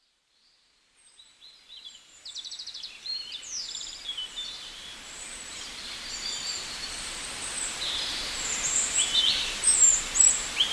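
Silence, then a soft outdoor ambience of small birds chirping and trilling fades in and grows louder, with a rapid trill a few seconds in.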